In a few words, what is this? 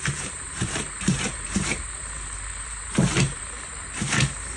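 dabbing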